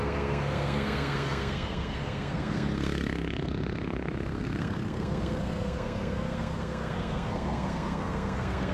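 Vespa S125 scooter's single-cylinder four-stroke engine running at a steady cruise, under loud wind and road rumble on the handlebar camera. A louder whoosh swells and fades about three and a half seconds in.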